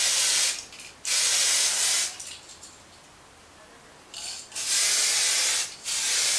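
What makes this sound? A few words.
spray can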